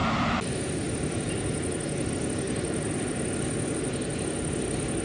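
Insects chirping in a steady, high, fast-pulsing trill that starts about half a second in, over a low, even background rumble.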